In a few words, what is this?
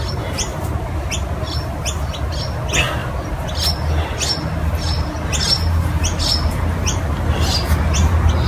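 bird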